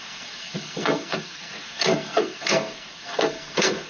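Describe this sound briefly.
Irregular clicks and light knocks of hand tools and metal furnace parts being handled during disassembly of an RV furnace, about twenty in all, some ringing briefly.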